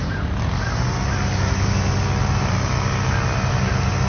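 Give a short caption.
A motor running steadily with a hum.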